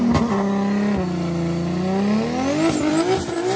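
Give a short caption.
Engine-swapped performance cars revving hard in a series of short clips, the engine pitch rising and falling over and over, with tyre squeal as the rear tyres spin and smoke in burnouts.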